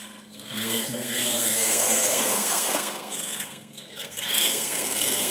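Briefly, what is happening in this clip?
Radio-controlled monster truck driving, its motor and gears whining and surging up and down with the throttle, with tyre scrub on concrete.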